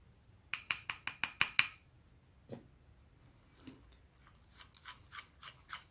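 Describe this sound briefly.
Sticky glue slime being worked by fingers in a ceramic bowl, making small wet clicks and smacks as it starts to come together.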